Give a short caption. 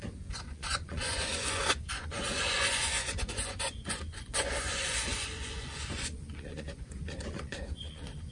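Fingers rubbing and scratching over the paper cone of a Yamaha NS-1000M woofer, a run of soft, irregular scrapes.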